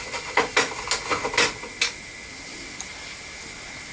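Light clicks and taps of small metal screws being handled and sorted, about eight in the first two seconds, then it goes nearly quiet.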